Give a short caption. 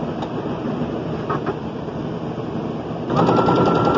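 Electric household sewing machine stitching a seam in short runs.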